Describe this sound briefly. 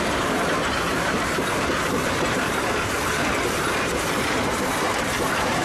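Minneapolis steam traction engine driving past close by, a steady rhythmic chuffing and clanking of its running gear and steel wheels.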